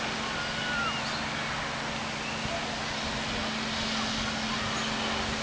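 Steady distant outdoor background noise: a constant low drone with a steady hum under it, and a couple of faint high chirps about a second in.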